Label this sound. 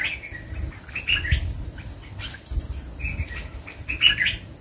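bird bathing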